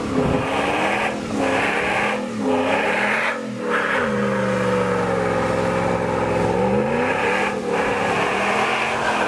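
Hemi V8 pickup truck doing burnout donuts: the engine revs up and down while the spinning rear tires squeal and screech. The noise dies away near the end.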